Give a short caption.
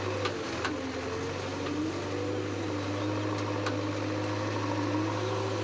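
JCB backhoe loader's diesel engine running steadily, heard from inside the cab, with a whine that rises and falls again and again as the backhoe arm digs.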